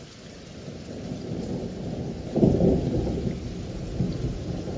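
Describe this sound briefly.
Thunder rolling over steady rain.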